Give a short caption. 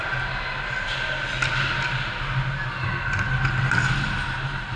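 Ice hockey rink sounds during play: skate blades scraping the ice and sticks and puck clacking over a steady hum.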